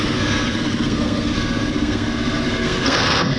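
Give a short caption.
Military helicopter in flight heard from on board: loud, steady engine and rotor noise with a constant whine.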